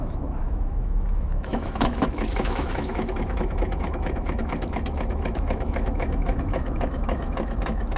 Caudebec-en-Caux, France - Fountain
Catching water to a Bayard fountain, because we don't have any liter of water, bottles are empy !